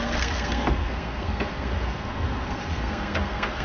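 Steady low rumble of a car heard from inside its cabin, with a few faint, sharp clicks scattered through it.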